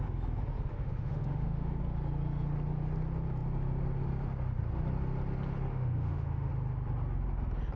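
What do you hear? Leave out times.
Motorcycle engine running steadily at low speed, its pitch dipping and rising a little a few times with the throttle, over a steady rushing noise.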